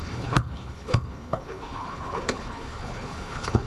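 Heavy butcher's knife knocking against a wooden chopping block while goat meat is cut and handled: several sharp knocks at irregular intervals, the loudest about half a second in, over a steady background hum of market noise.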